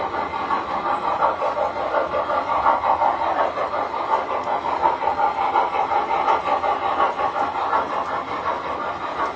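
Tinplate model train running along its track, a steady rattling rumble of wheels and motor as the passenger cars pass, a little louder in the first half.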